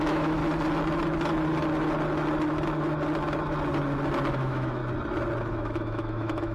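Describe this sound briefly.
Junior banger's engine heard from inside the car while racing, revving up and down.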